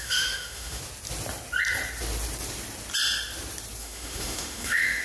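Cockatiel calling while it flies loose: about six short, loud calls repeated at intervals of roughly a second.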